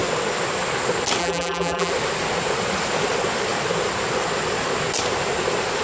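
Steady forest ambience of insects droning, with a thin, even high-pitched hum over a fluttering lower buzz. Two brief sharp clicks stand out, one about a second in and another about five seconds in.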